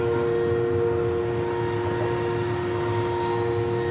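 Steady hum of a running shop machine, holding several even tones, with a few stretches of added hiss.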